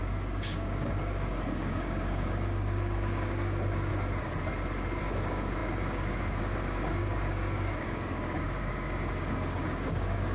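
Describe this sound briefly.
Side-loader garbage truck's diesel engine revving while its hydraulic arm lifts and tips wheelie bins. There are two rising whines from the arm's hydraulics and sharp knocks of bins against the hopper.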